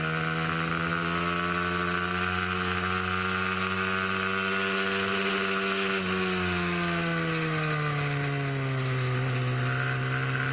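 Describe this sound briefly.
Mini moto race bike engine at racing speed, its revs rising and falling.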